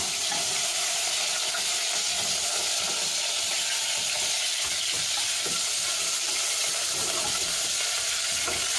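Pieces of beef searing in hot oil in a stainless steel pot, a steady sizzle as they are browned (caramelized) for the stew. A wooden spoon stirs and scrapes them, with a few light knocks against the pot, the loudest near the end.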